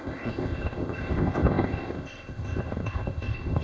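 Distant freight locomotive horn holding one blast for about two seconds, then stopping, as the train approaches, under heavy wind buffeting the microphone.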